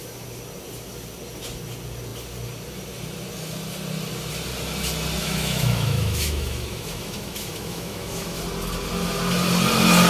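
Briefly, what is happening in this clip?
A motor vehicle engine running, growing louder.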